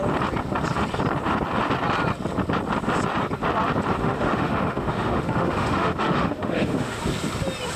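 Wind buffeting the microphone aboard a boat on choppy water, over the boat's running motor and the wash of the sea.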